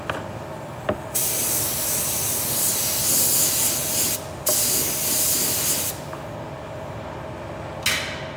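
Air-fed spray gun spraying clear coat onto a headlight lens: a hiss of about three seconds, a brief break, then another of about a second and a half, and a short puff near the end. Two sharp clicks come just before the spraying starts.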